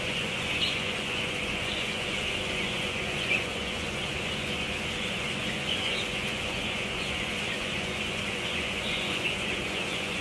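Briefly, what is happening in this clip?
A large flock of three-week-old broiler chickens cheeping and chirping all at once, over a steady mechanical hum of the poultry house.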